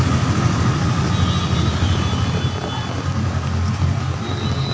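A vehicle engine runs steadily, low, under a constant wash of noise from rain and water on a flooded street.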